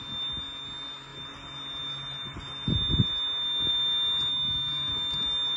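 Cab warning beeper of a Bobcat B900 backhoe loader sounding one steady high-pitched tone with the key on and the engine not yet started. The engine is not to be started until the beep stops. A short low sound comes about three seconds in.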